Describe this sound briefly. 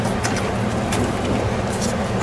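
Light metal clicks from a part being fitted by hand at a car's steering gear.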